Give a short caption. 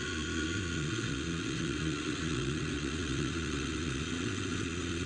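MJX X101 quadcopter's motors and propellers buzzing steadily in flight, recorded close up by a camera mounted on the drone. The whine wavers up and down in pitch as the throttle changes.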